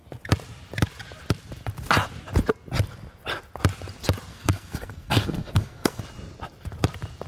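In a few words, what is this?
basketball dribbling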